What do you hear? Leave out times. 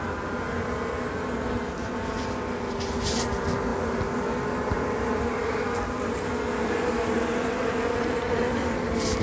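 Many honey bees buzzing at their nest in a tree cavity.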